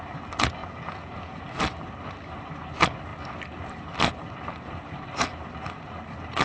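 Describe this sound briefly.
Dishwasher running its wash cycle, heard from inside the tub: a steady rush of spraying water.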